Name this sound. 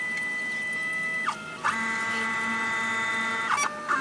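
3D printer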